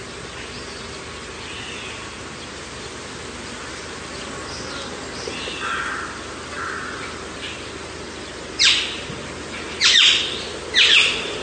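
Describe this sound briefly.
Small birds chirping and singing over a steady outdoor background hiss.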